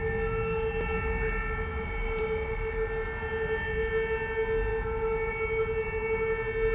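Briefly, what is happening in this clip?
Civil defence siren sounding one long steady tone: the W-hour alarm that marks the outbreak of the Warsaw Uprising each 1 August.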